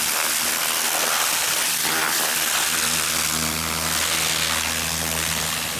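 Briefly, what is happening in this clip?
Hydro-tilling water jet from a hose-fed spray wand blasting into garden soil around a tomato plant.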